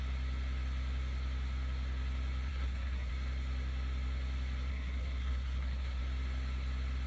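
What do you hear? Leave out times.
A vehicle engine idling steadily, a loud, deep hum that doesn't change.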